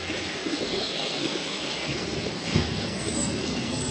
Soundscapes > Nature
🌿 I Want Spring Again – Spring Garden Soundscape 🌿
This beautiful field recording captures the authentic essence of a flourishing garden in full bloom. Close your eyes and listen to the harmonious symphony of chirping birds, buzzing insects, and the gentle natural ambience of a thriving garden – pure nature at its finest.
SOUNDSCAPE, INSECTS, WIND, GARDEN, FIELD-RECORDING, NOISE, BIRDS